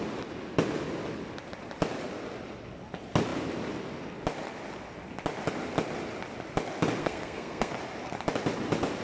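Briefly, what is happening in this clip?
Fireworks salute going off.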